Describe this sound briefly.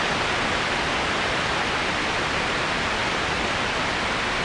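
Waterfall: a steady rush of falling water, an even hiss that does not let up.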